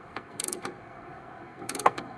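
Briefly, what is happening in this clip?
Ratchet socket wrench tightening a spoiler bolt: its pawl clicks in two short, quick runs on the back-swings, with a few single clicks in between.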